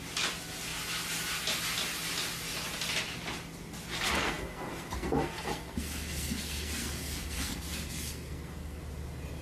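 Cloth rag wiping wood stain across a plywood board: a run of rubbing strokes, the loudest near the start and about four seconds in, then quieter with a low hum underneath.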